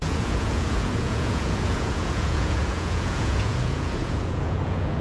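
Fast-flowing river water rushing past a metal pontoon, with wind on the microphone and a low engine rumble underneath. The hiss eases a little near the end.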